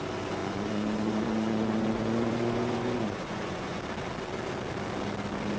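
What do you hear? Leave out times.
GMC Syclone's turbocharged V6 heard from inside the cab under hard track driving, the revs climbing under acceleration and falling back at shifts and corner entries several times over.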